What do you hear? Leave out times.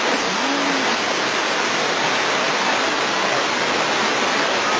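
Fast-flowing floodwater rushing across a road, a loud, steady rushing noise.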